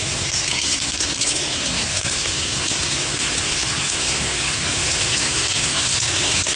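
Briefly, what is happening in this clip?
Flour-coated banana stem strips deep-frying in hot oil in a wok, a steady sizzle with scattered crackling pops.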